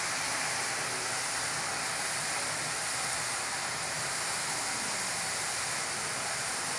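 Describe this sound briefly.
Besan sev deep-frying in hot oil in an iron kadhai over a high gas flame: a steady sizzle that eases a little as it goes, with a few faint clicks.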